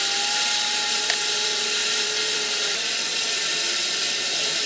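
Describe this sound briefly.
Steady hiss of room background noise, with a few sparse, sharp clicks as a micrometer and the steel crankshaft are handled.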